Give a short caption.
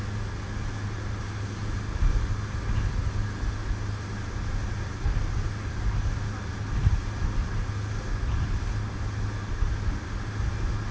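Dive boat under way at speed: its engine drones steadily under the rushing hiss of the wake and spray.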